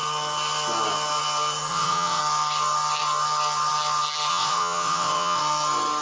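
Handheld percussion massage gun running steadily against a bare upper back, giving an even motor buzz.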